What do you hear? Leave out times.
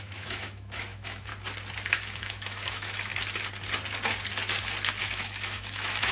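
Paper and plastic packaging rustling and crinkling as it is handled.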